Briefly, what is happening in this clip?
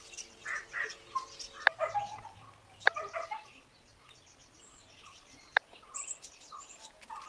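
Small birds chirping and calling, a series of short high tweets scattered throughout, with a few sharp clicks.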